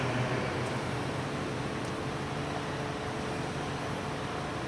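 Steady background noise of a large room, an even hiss with a faint low hum and no distinct event.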